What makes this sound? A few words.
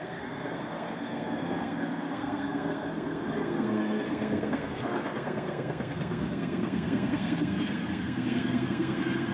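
hi-rail truck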